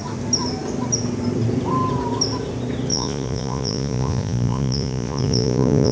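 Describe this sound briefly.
Bird calls.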